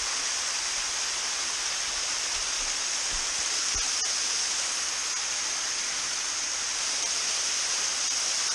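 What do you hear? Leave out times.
Small waterfall splashing over rock ledges into a shallow stream, a steady rushing of water.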